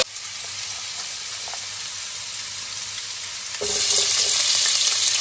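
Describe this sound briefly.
Chopped garlic sizzling in hot oil in a stainless steel pot, stirred with a wooden spoon.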